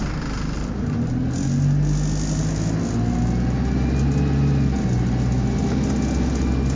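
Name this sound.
bus engine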